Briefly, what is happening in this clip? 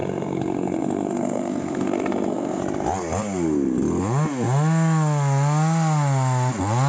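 Falcon mini chainsaw's small two-stroke engine cutting small trees.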